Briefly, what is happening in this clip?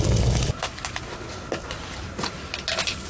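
Wood campfire crackling.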